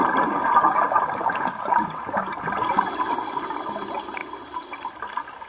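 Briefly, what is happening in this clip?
Scuba diver's exhaled bubbles gurgling from the regulator underwater.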